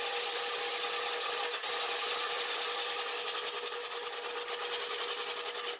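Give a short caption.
A long gouge cutting into a large ash bowl blank spinning on a woodturning lathe: a loud, continuous scraping hiss as shavings tear off, over a steady hum.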